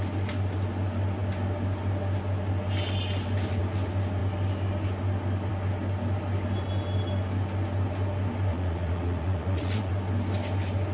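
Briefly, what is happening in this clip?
A steady low hum with faint, scattered clicks and soft squishy rustles as a piping bag of buttercream is handled and squeezed.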